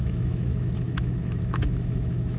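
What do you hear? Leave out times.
Scattered light clicks and rustles of a thin stick poking and sifting through a pile of small wet fish and shrimp on a woven plastic sack, over a steady low rumble.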